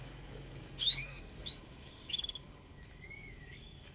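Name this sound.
canary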